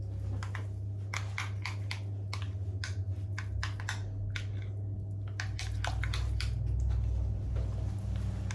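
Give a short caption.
A utensil stirring a sauce in a small bowl, clicking and tapping lightly and irregularly against the bowl's sides, over a steady low hum.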